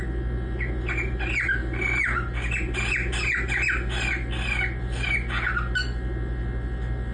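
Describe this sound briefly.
Grey cockatiel calling.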